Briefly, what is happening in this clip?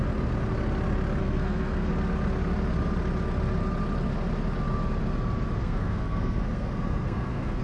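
Diesel tractor engines running steadily as light-decorated tractors drive past one after another.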